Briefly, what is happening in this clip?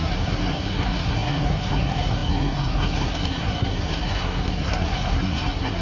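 Dinghy outboard motor running at a steady speed, a constant hum over the rush of water.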